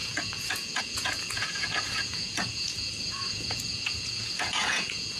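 Crickets and other night insects trilling steadily in several high pitches, with scattered light clicks and clinks of a spoon against a steel cooking bowl and a brief scrape about four and a half seconds in.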